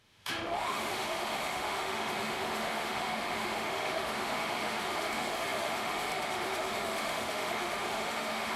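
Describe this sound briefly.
A machine starts abruptly and runs steadily at one speed, with a constant hum under a dense mechanical rattle.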